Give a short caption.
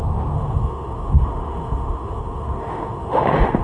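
Low wind rumble on the microphone.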